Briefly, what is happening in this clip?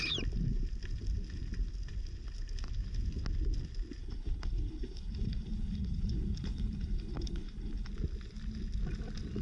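Underwater ambience heard through a submerged camera: a steady low rumble of moving water with scattered crackling clicks throughout, and a few short squeaky sweeps.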